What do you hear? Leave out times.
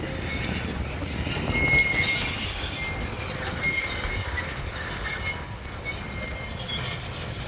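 Honeybee swarm clustered in the open, humming under a steady low rumble.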